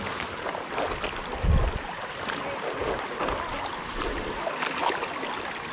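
Shallow river water running over a gravel riffle: a steady wash with scattered small clicks and splashes.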